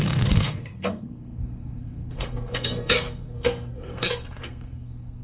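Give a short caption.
MIG welder arc crackling as beads are laid on steel, from a Miller-Matic 252.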